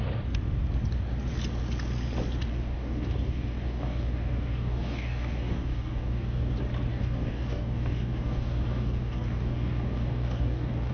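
Boat motor running steadily, a low drone, with a few sharp clicks near the end.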